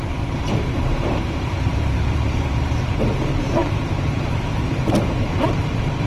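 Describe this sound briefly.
Steady engine and road rumble inside a car driving on a snowy street.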